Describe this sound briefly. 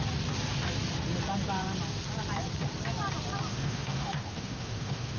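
Food sizzling in a large wok while two metal spatulas stir and scrape it.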